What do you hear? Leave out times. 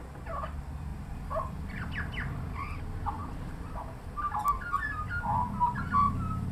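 Australian magpie warbling: phrases of quick chirps, whistles and trills, with short pauses between them.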